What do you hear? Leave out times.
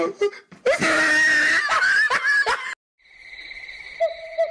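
A wavering, wailing voice.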